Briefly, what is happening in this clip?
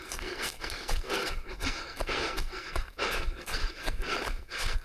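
A runner breathing while running through forest, with footsteps and the rustle of undergrowth coming as irregular short noises.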